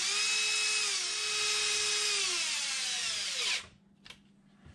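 Cordless drill/driver running in one continuous spell of about four seconds, driving in a bolt that holds the steering servo mount. Its motor whine dips in pitch about a second in, then drops and stops.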